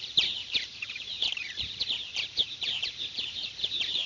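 Purple martins calling at a nest colony: a steady run of quick, downward-sliding chirps, several a second.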